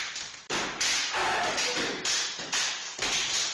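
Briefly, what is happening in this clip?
Step dancing: a group stomping on a hard floor and clapping and slapping their bodies in a rapid, loud rhythm of thuds and smacks.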